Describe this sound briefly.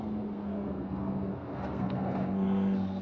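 Turbocharged EJ20 flat-four of a Subaru VAB WRX STI, built with a bigger turbocharger and enlarged displacement, pulling hard at track speed, heard from inside the cabin.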